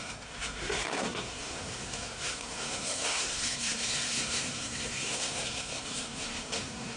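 A sheet of kitchen paper torn off the roll with one short, sharp rip about half a second in, then soft rustling of the paper as greasy fingers are wiped on it.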